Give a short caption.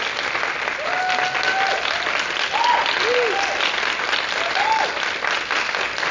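Audience applauding steadily for a curtain call.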